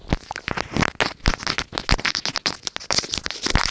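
Teeth and lips nibbling on a small corded microphone held in the mouth: close, irregular crackles and clicks from mouth contact with the mic capsule.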